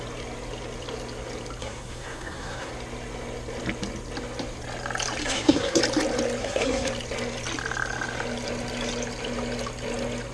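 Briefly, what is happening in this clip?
Aquarium water running through a siphon hose and splashing into a plastic bucket, carrying gravel and slime from the tank bottom.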